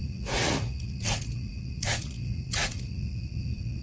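Spray bottle spritzing 5% salt water onto knife blades: four short hissing sprays about a second apart, the first the longest and loudest.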